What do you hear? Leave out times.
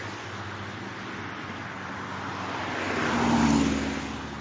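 Two road vehicles drive past one after the other, each growing louder to a peak with its engine pitch dropping as it goes by.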